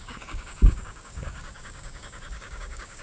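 A black dog panting in quick, even breaths to cool off in the heat. A low thump about half a second in, and a softer one shortly after.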